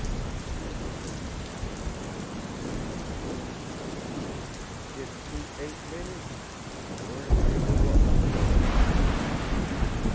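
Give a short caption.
Steady rain with thunder.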